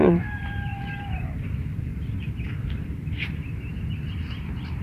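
A short animal call: a quick falling cry, then a held, slightly falling note lasting about a second. After it comes a low outdoor background with faint rustling and clicks.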